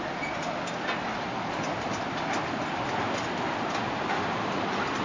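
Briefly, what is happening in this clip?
Steady rushing of a rocky mountain stream's rapids, with footsteps knocking and ticking on a steel mesh suspension-bridge deck.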